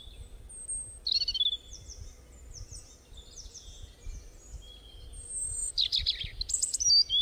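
Small songbirds chirping and twittering faintly in a string of short, high calls, with a louder run of rapid chirps about five and a half to six and a half seconds in.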